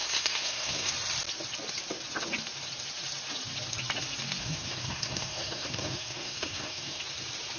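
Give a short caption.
Potato and carrot chunks frying in hot oil in a nonstick pan.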